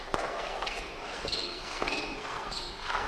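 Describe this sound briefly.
Footsteps in rubber swim fins slapping on a wet floor.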